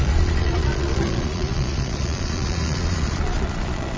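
A machine's steady low hum with a hiss over it; the highest part of the hiss cuts off sharply about three and a half seconds in.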